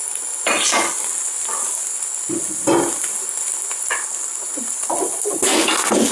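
Freshly added chopped onion, tomato and other sofrito vegetables sizzling in hot oil in a frying pan, a steady high hiss. A few short knocks and clatters break in, the loudest group near the end.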